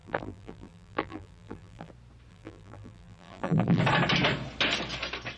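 A few footsteps, then, about three and a half seconds in, a barred iron jail-cell door being swung shut and locked: a loud metallic rattling clatter for about two seconds, ending in a single clank.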